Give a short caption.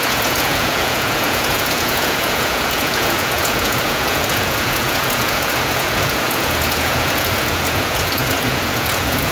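Steady rain falling on corrugated metal roofing, an even hiss of drops.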